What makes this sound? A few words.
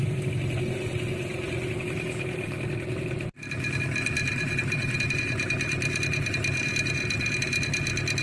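boat motor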